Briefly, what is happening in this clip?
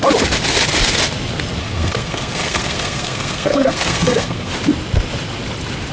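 Scattered movement and handling noises as a person gets up and moves away.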